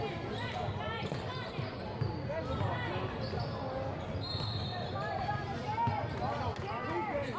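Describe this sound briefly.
A basketball being dribbled on a hardwood gym floor during a game, with indistinct shouting and talking from players and spectators, echoing in a large gym.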